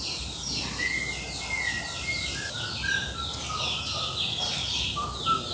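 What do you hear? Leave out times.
Outdoor bird chorus: many small birds chirping rapidly and continuously.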